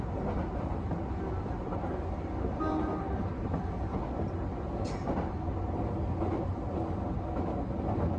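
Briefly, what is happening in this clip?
Tokyo Metro 13000 series train running at speed, heard from the driver's cab: steady rumble of wheels on rails, with occasional clicks over rail joints.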